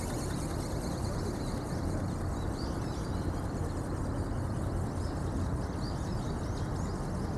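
Steady low rumbling outdoor background noise that does not change, with a few faint high chirps now and then.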